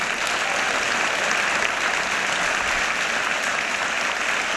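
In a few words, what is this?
audience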